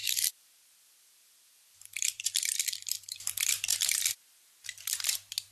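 Foil blister strips of tablets crinkling and crackling in three bursts as they are handled and torn open to get a tablet out, the longest burst in the middle.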